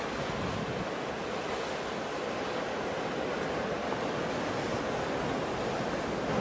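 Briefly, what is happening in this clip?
Ocean surf: breaking waves making a steady, continuous wash of noise, with no single crash standing out.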